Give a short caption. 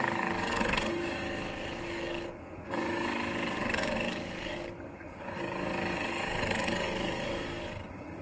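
Robert Sorby ring tool cutting into an end grain bowl spinning on a wood lathe: a continuous rough hiss of the tool shaving the wood over the lathe's running hum.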